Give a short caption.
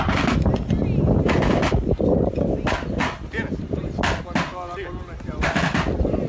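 Military side drum beating a marching cadence: sharp strokes at uneven spacing, some in quick pairs, all the way through. A steady low rumble of wind on the microphone lies underneath.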